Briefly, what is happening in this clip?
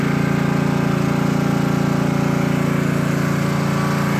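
Small gasoline engine of a pressure washer running steadily at high speed, its pitch dipping and recovering briefly a couple of times.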